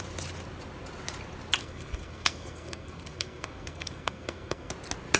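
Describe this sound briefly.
Blended bag ice being chewed.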